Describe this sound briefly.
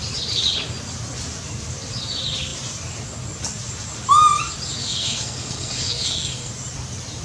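Birds calling: a run of short falling chirps.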